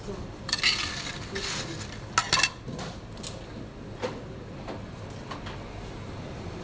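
Kitchen utensils and metal trays clinking and clattering in scattered knocks, loudest in a quick cluster about two seconds in, over a steady low hum.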